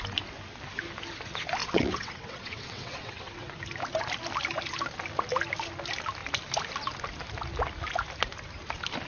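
Water trickling and dripping from a lifted square lift net, with a scatter of quick small splashes in the shallow water held in the mesh, thickest from about halfway through.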